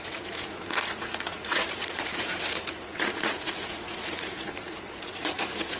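Plastic bubble wrap crinkling and crackling in irregular bursts as hands pick at it and pull it open.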